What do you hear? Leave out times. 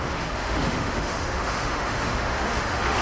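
Steady street traffic noise: a continuous rumble and hiss of passing vehicles.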